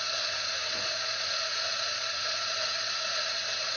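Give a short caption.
Mazzer Mini E espresso grinder running steadily through a timed dose of coffee beans, a constant motor hum.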